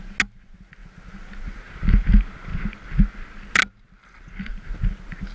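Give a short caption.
Skis sliding through powder snow, a hiss that comes and goes over a low rumble of wind and bumping on the helmet camera. A few sharp clicks and knocks come from skis or branches striking.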